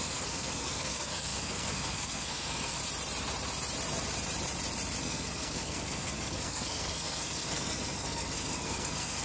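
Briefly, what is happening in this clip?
Homemade bandsaw mill running steadily as its blade rips a teak plank lengthwise, a machine drone under the hiss of the cut.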